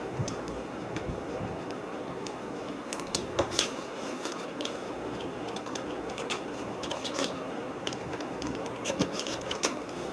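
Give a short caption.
Fingernails picking and scratching at clear packing tape on a cardboard box.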